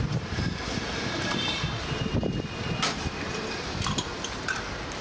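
Steady background rumble with a few sharp metallic clinks of steel pots and a tumbler being handled while tea is made, the clearest about halfway through and near the end.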